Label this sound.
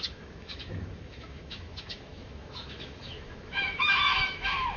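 rooster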